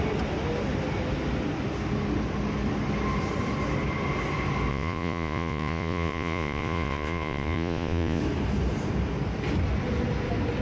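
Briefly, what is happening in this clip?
MTR M-Train electric multiple unit heard from inside the car on the underground Tsuen Wan Line: the steady rumble of wheels and running gear.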